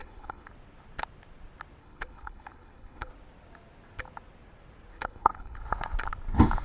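Sharp ticking about once a second over faint rustling, with a louder muffled rustle or knock about six and a half seconds in.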